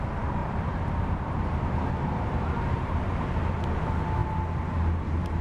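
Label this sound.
vehicle noise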